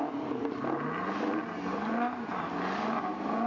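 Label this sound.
car engine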